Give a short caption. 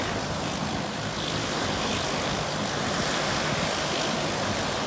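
Dash 8 twin turboprop's engines running, a turbine whine over a propeller drone.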